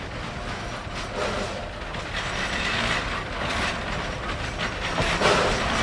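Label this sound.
train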